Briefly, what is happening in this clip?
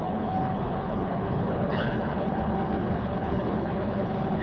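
Cargo crane hoisting a spreader load of newsprint paper reels.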